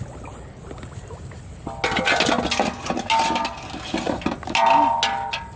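A metal basin clattering and ringing as a freshly caught fish is handled in it: quiet at first, then rapid knocks from about two seconds in, with a louder ringing clang near the end.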